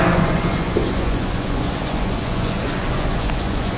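Marker pen writing on a whiteboard: faint, irregular short scratchy strokes as the letters are written.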